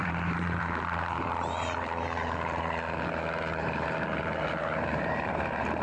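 Single-engine propeller plane at takeoff power, a steady loud drone from its engine and propeller as it lifts off and climbs out, its pitch sagging slightly as it goes by.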